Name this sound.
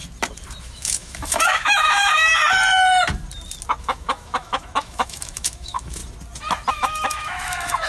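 rooster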